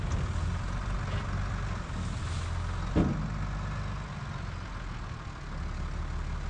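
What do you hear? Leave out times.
Tractor diesel engine running steadily, with a few sharp knocks or clunks over it.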